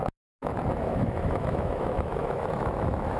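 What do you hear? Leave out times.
Skateboard wheels rolling over a paved floor with a steady rumble, broken by sharp clacks of boards popping and landing.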